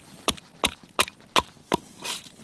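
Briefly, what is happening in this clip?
Axe hewing a wooden cutting-board blank.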